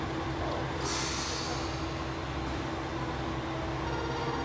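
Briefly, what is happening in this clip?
JR Shikoku 2000 series diesel railcar idling at a standstill, its diesel engine running with a steady low hum.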